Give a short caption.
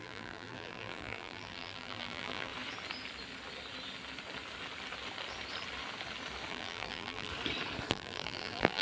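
Shrimp cooking in a wok with a little salted water: a steady hiss of simmering, with the metal spatula scraping and clicking against the wok as they are stirred.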